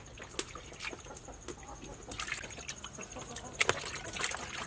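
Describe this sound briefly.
Hands scrubbing and squeezing slippery eels in a metal basin of foamy water: irregular splashes and sloshing as they are washed clean of their slime.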